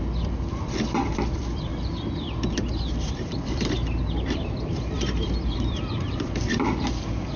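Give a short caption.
Scattered clicks and knocks of a screwdriver and gloved hands working the hose clamps and rubber coolant hoses on an RV's heater control valve.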